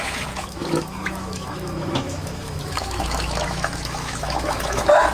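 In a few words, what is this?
rooster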